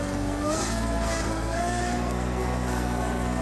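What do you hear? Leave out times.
John Deere F935 front mower's small diesel engine running under load while its front loader works snow.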